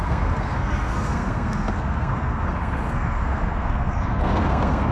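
Steady low outdoor rumble with a few faint, short high bird chirps; about four seconds in, a brighter hiss comes up on top of it.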